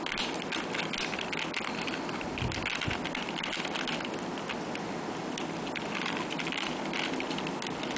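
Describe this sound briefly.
Pyraminx puzzle turned rapidly in the hands during a speedsolve: quick runs of plastic clicking and clacking from its turning pieces, in bursts separated by short pauses.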